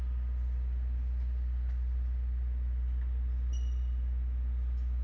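Drive motor and gearbox of a Shaffer double sigma mixer running the sigma blades slowly in reverse on jog, a steady low hum.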